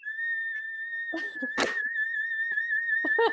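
A single very high held note, close to a pure tone, glides up into place and then holds with a slight waver, as a closing flourish to the sung theme. There is a sharp click about halfway, and laughter near the end.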